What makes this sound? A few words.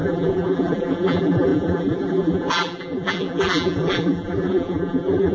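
anvil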